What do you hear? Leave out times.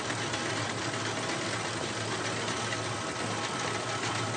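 Gehl 1475 round baler running in the field behind a Kubota tractor: the baler's pickup and belts turning over the engine's steady running, a loud continuous machine noise.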